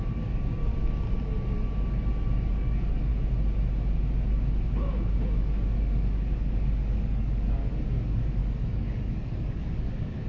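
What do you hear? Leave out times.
Kochi Metro train heard from inside the coach: a steady rumble of the running train.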